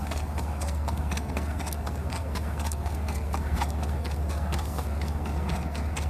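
Hoofbeats of a ridden Icelandic horse moving at a lively gait on a riding track, a quick run of sharp clopping strikes, over a steady low rumble.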